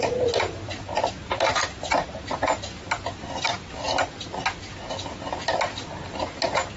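Victoria Arad cuckoo clock movement ticking faintly, about two ticks a second, from its escapement, which the owner takes for a Brocot escapement with symmetrical pallets.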